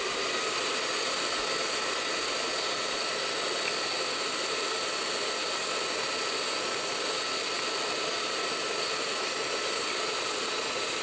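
Electric hand mixer running steadily with a constant whine, its beaters whipping egg whites into foam in a plastic bowl.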